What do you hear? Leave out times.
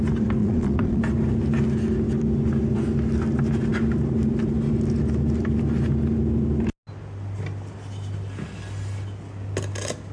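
A knife saws and scrapes through a baked herb salt-dough crust on a ceramic dish, with scattered clicks and rasps over a low hum.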